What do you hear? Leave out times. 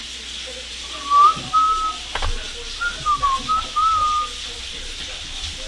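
A person whistling a tune in three short phrases, the pitch gliding up and down.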